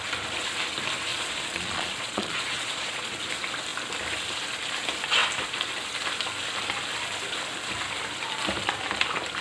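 Creamy chicken handi masala sizzling in a non-stick wok as it cooks down with a little oil just added, stirred with a wooden spatula that knocks and scrapes against the pan a few times.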